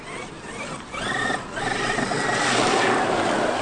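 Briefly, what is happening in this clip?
Electric RC monster trucks' brushless motors whining under throttle.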